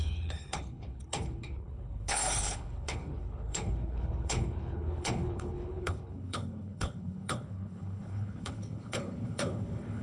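Sharp metallic taps, irregularly spaced about half a second to a second apart: a hammer striking a steel punch against a truck wheel hub. A short rushing noise comes about two seconds in.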